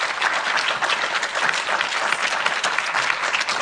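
Audience applauding: many hands clapping in a steady, fairly soft patter.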